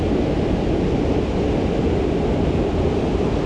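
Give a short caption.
Steady, even rush of flowing water inside a rock grotto.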